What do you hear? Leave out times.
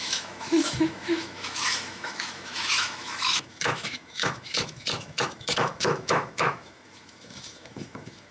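Chef's knife cutting bell peppers and cucumber on a wooden cutting board: scattered taps and slices.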